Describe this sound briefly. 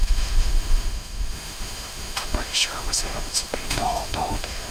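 Hushed whispering between two people, broken by short pauses.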